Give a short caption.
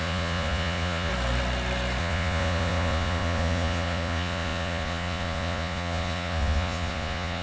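Heavy diesel engine running steadily.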